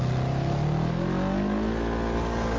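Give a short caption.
Side-by-side dune buggy's engine running under load, its pitch climbing and falling several times as the throttle is worked over the dunes.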